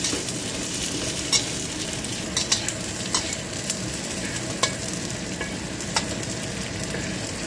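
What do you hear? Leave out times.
Garlic, shallots and onion frying in hot oil in a wok, a steady sizzle, stirred with a metal spatula that scrapes and clicks against the pan.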